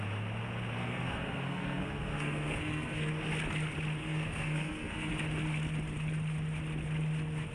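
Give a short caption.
Motorboat engine towing a tube.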